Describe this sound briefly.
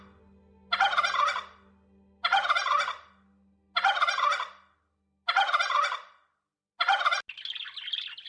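A tom turkey gobbling.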